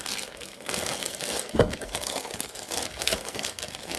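Thin clear plastic polybags crinkling and rustling as they are handled and turned over, with one sharper crackle a little under two seconds in.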